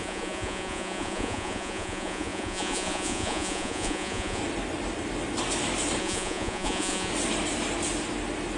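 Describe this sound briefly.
Optical fiber cable production machinery running.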